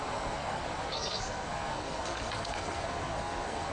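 Steady rushing of flowing river water, with a short high bird chirp about a second in.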